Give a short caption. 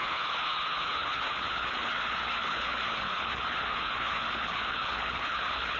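Dirt-track race car engines running loud and steady, heavily overloading the recording into a constant distorted noise.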